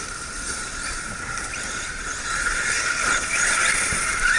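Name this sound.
RC car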